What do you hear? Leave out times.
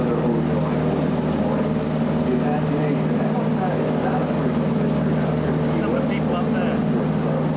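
A boat engine running steadily, a constant low hum with a few unchanging tones.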